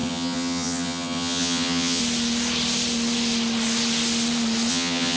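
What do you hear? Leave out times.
Case IH pro stock pulling tractor's diesel engine running flat out at high, steady revs under full pulling load.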